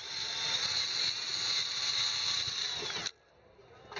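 Cordless drill running at steady speed as it bores a hole, for about three seconds, then cutting off suddenly.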